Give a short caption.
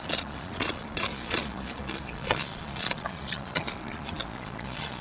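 Scattered sharp clicks and scrapes from fingers handling a small metal Fritos can, over a steady low hum.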